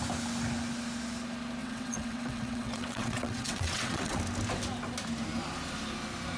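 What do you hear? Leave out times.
Refuse truck's Terberg OmniDEL bin lift raising and tipping two wheelie bins, over the steady hum of the running truck. Creaks and a scatter of sharp knocks as the bins bump and shake.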